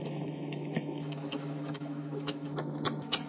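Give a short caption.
Hands squishing and poking slime: quick runs of sharp, wet clicking pops as air pockets in the slime burst, with a faint steady hum underneath.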